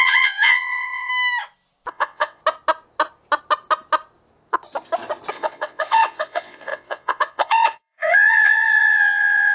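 A rooster crows, then chickens cluck in quick runs of about six clucks a second, and a second long crow near the end cuts off suddenly.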